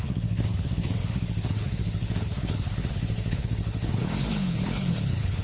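Yamaha MT-03's parallel-twin engine idling through a Yoshimura R11 slip-on muffler, with one quick rev about four seconds in that rises and falls back to idle.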